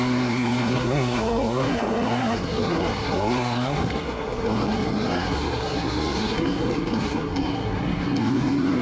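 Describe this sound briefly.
Motocross bike engine revving up and down, its pitch rising and falling again and again as the rider accelerates, shifts and slows through the turns.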